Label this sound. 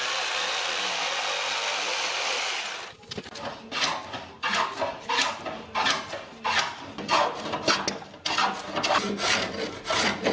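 hand plane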